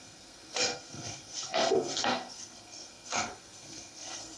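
Rolled naan dough and a wooden rolling board being handled: a few sharp knocks and taps, one about a second in, a quick cluster of three around two seconds, and another just after three seconds.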